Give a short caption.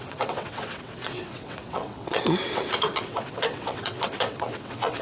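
Ratcheting wrench clicking in quick irregular runs as the top nut of a rear stabilizer (sway bar) link is tightened by hand.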